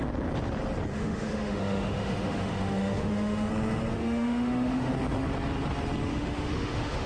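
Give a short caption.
Race kart engines at speed, the pitch climbing along the straights and dropping off into the corners, with another kart close ahead.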